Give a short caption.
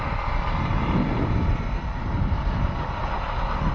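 Honda Foreman 520 ATV's single-cylinder engine running steadily as the quad rides along a dirt trail.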